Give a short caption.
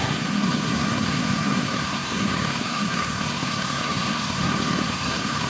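Electric hand mixer running steadily, its beaters whisking creamy cake batter in a glass bowl.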